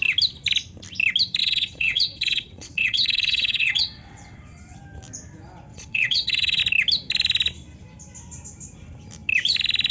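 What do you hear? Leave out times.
Female prinia (prenjak) calling in repeated bouts of quick, sharp chirps, each note sweeping down in pitch, with short pauses between bouts.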